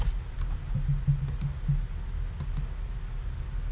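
A few scattered, sharp clicks of a computer keyboard and mouse, over a steady low hum.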